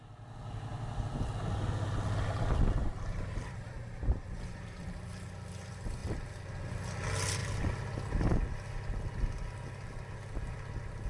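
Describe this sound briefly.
Farm tractor engine running steadily as it pulls a wagon along the road, with wind buffeting the microphone in gusts.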